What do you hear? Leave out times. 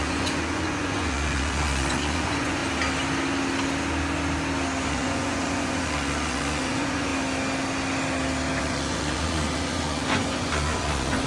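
Kobelco SK135SR excavator's diesel engine running steadily with a constant drone that swells and eases slightly.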